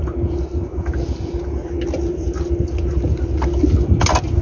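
An engine running steadily, a low rumble with a constant hum over it, with a few small knocks and one short, sharp scraping burst about four seconds in as fish are handled on the boat's deck.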